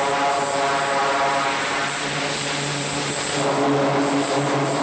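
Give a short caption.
Twin turboprop engines of an E-2D Hawkeye running at high power on a carrier flight deck: a loud, steady propeller drone made of a stack of even tones.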